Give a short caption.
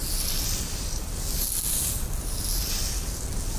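Bare hands rubbing and sweeping close to the microphone.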